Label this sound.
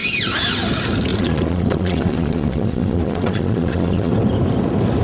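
wind noise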